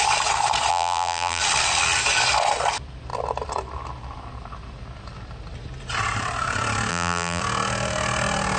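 Handheld battery milk frother whirring and whisking milk in a glass mug. It drops to a much quieter stretch about three seconds in while coffee is poured, then whirs again with a steady low hum as it mixes the coffee into the milk.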